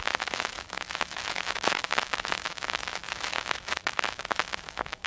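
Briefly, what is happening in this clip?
Crackle effect of old-film or record surface noise: dense, irregular clicks and pops over a hiss.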